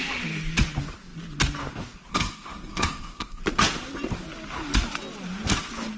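A hand tool striking again and again with sharp, evenly paced blows, about one a second, nine or so in all, as work goes on planting coconut seedlings.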